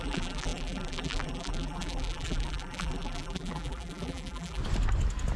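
Riding a bicycle along a wet road: a steady hiss with scattered light clicks, and a low rumble building near the end.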